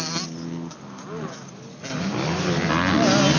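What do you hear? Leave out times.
Motocross dirt bike engine revving up and down as it is ridden over the track, its pitch rising and falling with the throttle.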